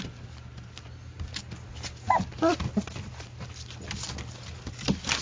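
German Shepherd puppies eating kibble from steel bowls set on newspaper: scattered clicks, crunches and rustles, with two short puppy whimpers about two seconds in.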